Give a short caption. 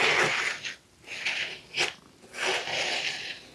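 Plastic spreader dragged across a resin-soaked carbon fibre veil in irregular strokes, spreading resin over the layup: a series of scraping, swishing rubs.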